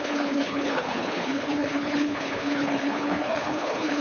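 A steady motor-like hum holding one pitch, over the background noise of a busy market, with a brief dip about a second in.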